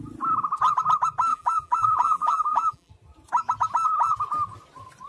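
Zebra dove (local perkutut) cooing: a fast run of short, clipped coos lasting about two and a half seconds, then after a brief pause a shorter run that trails off faintly.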